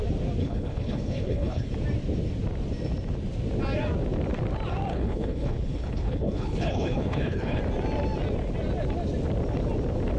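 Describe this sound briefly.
Heavy wind buffeting a camera microphone in a steady, loud rumble.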